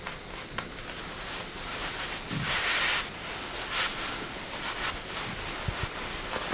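Necktie and shirt fabric rustling as a tie is knotted and pulled snug at the collar: soft swishes, the loudest about two and a half seconds in and a shorter one about a second later.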